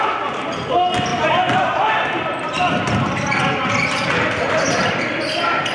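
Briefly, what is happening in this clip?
Basketball game sounds in a large gym: a ball bouncing on the hardwood floor and short sharp knocks, under steady shouting and calling from players and benches.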